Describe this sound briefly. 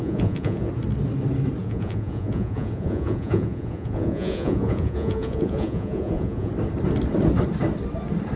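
Kintetsu 1233 series electric train pulling away, heard from inside the passenger car.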